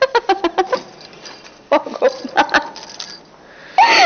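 A woman giggling in two short runs of laughter, the second starting about two seconds in.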